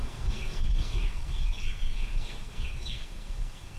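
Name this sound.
bird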